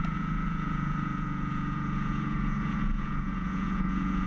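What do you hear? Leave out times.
Motorcycle engine running at cruising speed, heard from on the moving bike with wind rush.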